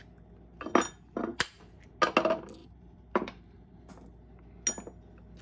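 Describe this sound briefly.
Steel tooling and a copper coin ring being handled: a dozen or so sharp metallic clicks, knocks and clinks as the ring-stretching die parts are taken off an arbor press.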